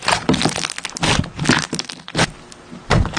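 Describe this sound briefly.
Hands stretching, folding and poking a glossy red slime, making a dense run of sticky crackles, pops and clicks.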